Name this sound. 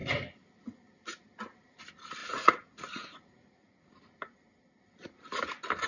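spatula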